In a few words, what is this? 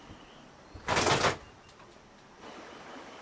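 wooden door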